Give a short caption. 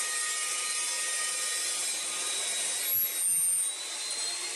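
Evolution S355CPS cold-cut metal saw with a 355 mm steel blade starting up, its motor whine rising and levelling off.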